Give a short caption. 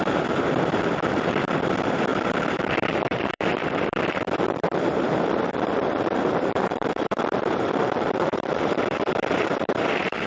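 Steady wind rushing over a helmet-mounted camera's microphone while riding at speed, mixed with the running noise of the vehicle.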